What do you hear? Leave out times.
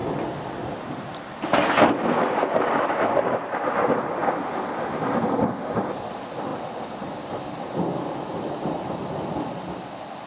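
Thunder over steady rain.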